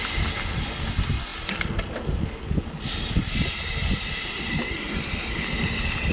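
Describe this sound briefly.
Mountain bike riding down a dirt singletrack: knobby tyres rolling over the dirt and the bike rattling and clattering over bumps, with rushing wind on the microphone.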